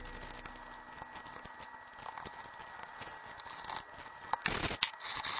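Scratchy rubbing and handling noise from gloved hands wiping cleaned drum-brake parts with a shop towel. It is soft at first, with a louder stretch of scratchy rubbing starting about four and a half seconds in.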